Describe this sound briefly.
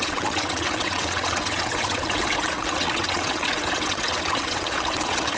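Water of a stream or small river flowing and trickling steadily.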